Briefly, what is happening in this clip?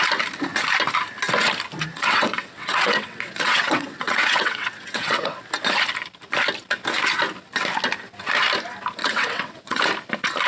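Raw magur (walking catfish) pieces being mixed by hand with salt and turmeric in a metal bowl: rapid, irregular wet crunching and clatter of the fish against the bowl.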